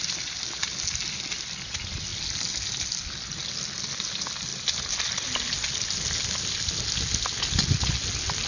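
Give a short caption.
Diced bacon and chopped onion frying in a cast-iron skillet over a campfire: a steady sizzling hiss.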